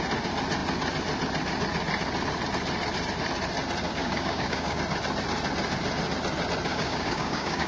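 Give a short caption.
Tractor engine running steadily under load, with the rapid clatter of a front-mounted reaper's cutter bar cutting standing wheat.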